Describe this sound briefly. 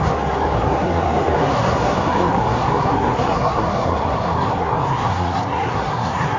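Steady busy-street noise, mostly road traffic, with no single event standing out.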